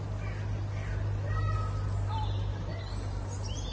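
Flock of flamingos calling, a few short nasal calls scattered over a steady low hum.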